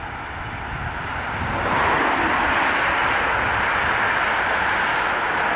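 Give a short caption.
Road traffic.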